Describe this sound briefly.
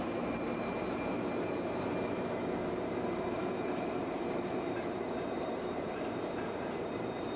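Three Pacific National 90 class diesel-electric locomotives hauling a loaded coal train pass at about 10 km/h, their engines running with a steady drone and a thin high whine. A few sharp clicks come from the wheels on the rail.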